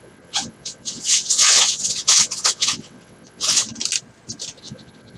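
Foil wrapper of a 2020 Certified football card pack being torn open and crinkled by hand, in a series of short rustling rips, loudest about two seconds in.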